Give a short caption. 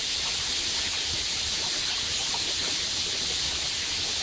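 Shallow stream running over stones: a faint, steady hiss of moving water, with a few small ticks.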